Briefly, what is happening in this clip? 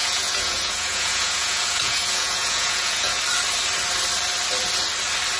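Broccoli sizzling in a hot wok while a metal spatula stirs and turns it, with a sharp scrape or tap of the spatula against the wok now and then.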